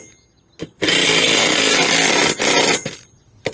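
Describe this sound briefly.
Ryobi cordless impact driver with a socket driving bolts through a steel rail into a wooden door.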